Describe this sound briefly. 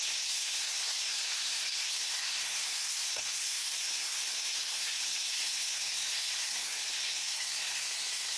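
Stuffed green chillies sizzling steadily as they fry in hot oil in a karahi, with a couple of faint clicks from the utensil in the pan.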